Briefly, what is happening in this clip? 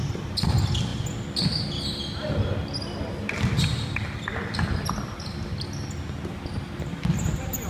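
A basketball being dribbled and bouncing on a hardwood gym floor, with thuds repeating irregularly through the play.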